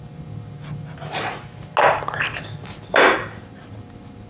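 CNC-cut plywood test pieces being handled and set down on a saw table: a soft slide, then two light wooden knocks a little over a second apart.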